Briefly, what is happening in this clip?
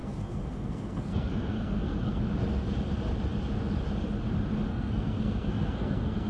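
Steady rushing noise inside the cabin of a Tohoku Shinkansen bullet train running at high speed, with a low hum underneath.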